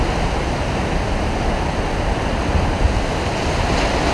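Wind buffeting the microphone over a steady wash of sea surf on the rocks.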